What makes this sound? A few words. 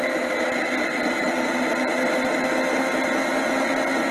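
motorcycle engine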